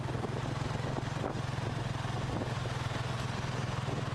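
Tuk tuk's small motorcycle engine running steadily as it drives along, heard from the passenger carriage, with a fast even throb.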